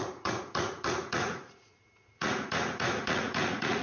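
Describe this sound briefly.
Hammer tapping nails into a wooden box frame.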